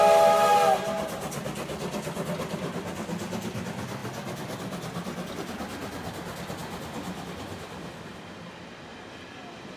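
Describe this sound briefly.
Taiwan Railway steam locomotive CT273 going by.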